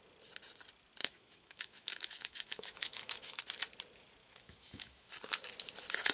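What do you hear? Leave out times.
Scissors cutting open a foil trading-card booster pack.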